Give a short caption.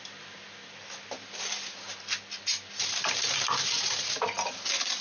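Sandpaper rubbed by hand over the flat of an O1 tool steel knife blade.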